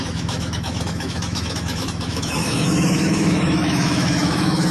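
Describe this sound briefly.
Muscle car's engine revving hard as the car pulls out and accelerates away.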